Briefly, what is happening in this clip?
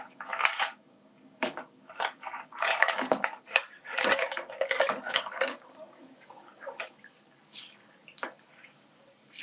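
Live land snails dropped one at a time from a ceramic bowl into a pan of boiling soup: shells clicking and knocking against the bowl and pan, with splashes in the hot liquid.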